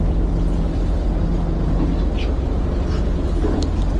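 Fishing boat's engine running steadily, a loud low drone with a constant hum.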